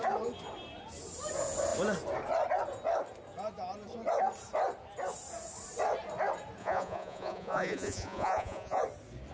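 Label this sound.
dog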